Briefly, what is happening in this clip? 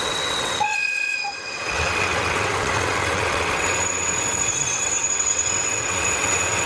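A pair of DD51 diesel-hydraulic locomotives working with a train of tank wagons: a steady engine and running rumble with wheels clattering on the track.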